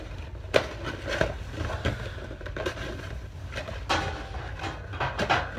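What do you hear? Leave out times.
Scattered light taps, clicks and rustles of handling: a cardboard pet carrier box being worked open by hand and the wire panels of a small hamster cage being fitted onto its plastic base.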